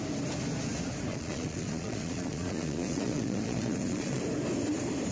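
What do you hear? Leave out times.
Moving passenger train heard from its open coach window.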